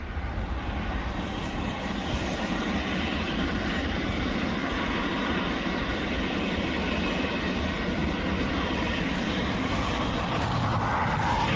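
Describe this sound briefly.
Airliner engines running loud and steady.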